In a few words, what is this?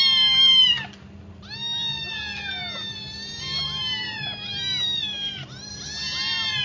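kitten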